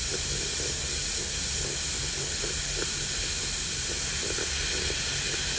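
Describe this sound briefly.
Slow-speed dental handpiece running a purple polishing point against a crown prep on a plastic typodont tooth. It gives a steady high hiss with a low buzz, smoothing and polishing the prepared tooth.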